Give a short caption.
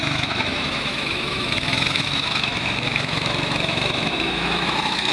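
Go-kart engine running steadily as the kart drives around the track.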